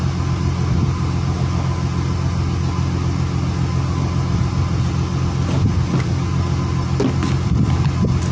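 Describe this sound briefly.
Fishing boat's engine running steadily, a constant low drone. Late on, a short cluster of knocks and clatters rises above it.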